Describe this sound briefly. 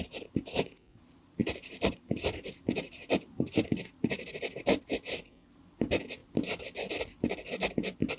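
Pentel PG5 mechanical pencil with an mpingo wood barrel writing Korean characters on lined paper: quick scratchy lead strokes and taps, with brief pauses between characters.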